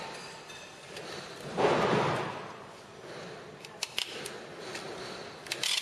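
Hands handling slit paper strips and adhesive tape on the cardboard cores of a paper slitter-rewinder: a loud burst of paper noise about one and a half seconds in, a few sharp clicks, and a short higher rasp shortly before the end.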